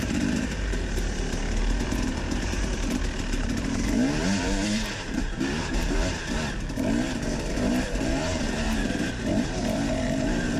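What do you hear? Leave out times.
Enduro dirt bike engine running under load on a rough uphill trail, its pitch rising and falling constantly with the throttle.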